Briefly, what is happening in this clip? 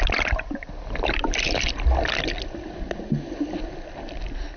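Sea water splashing and gurgling around a camera being dunked under the surface.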